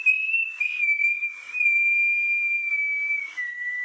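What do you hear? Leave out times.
A man whistling a slow tune through pursed lips: two phrases of long held notes that step downward.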